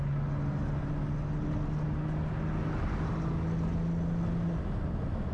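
BMW M2's turbocharged N55 straight-six under way at steady throttle: a steady engine drone over a loud rushing noise, the drone dropping away about four and a half seconds in.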